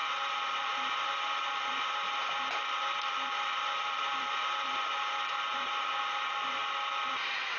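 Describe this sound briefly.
ESU LokSound decoder in a model locomotive playing the running sound of an LE 6650 electric locomotive with IGBT traction controls, through the model's small speaker: a steady whine of several tones over blower-like noise, with a faint regular ticking.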